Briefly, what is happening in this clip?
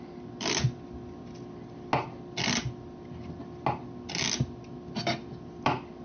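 Chef's knife chopping carrots and celery into big chunks on a plastic cutting board.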